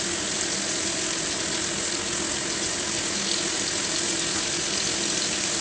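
Fish shallow-frying in oil in a pan on a gas burner: a steady sizzle over a steady low hum.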